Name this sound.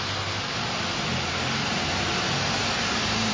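mechanical rumble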